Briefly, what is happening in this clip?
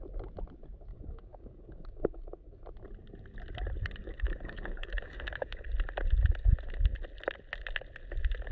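Underwater sound picked up through a GoPro's waterproof housing while snorkeling: muffled gurgling and sloshing water with many scattered small clicks. A few deeper rumbles swell up.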